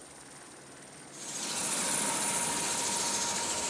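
Helicopter turbine and rotor running close by: a loud, steady rushing noise with a steady turbine whine that swells in about one and a half seconds in. Before that, quieter steady outdoor noise with a faint high whine.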